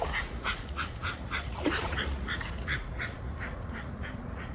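A bird calling in a long run of short, harsh, evenly spaced notes that fades out near the end.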